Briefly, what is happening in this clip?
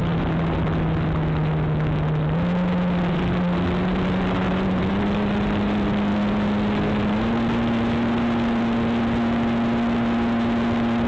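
Model airplane's engine running close to an onboard camera's microphone, loud and steady.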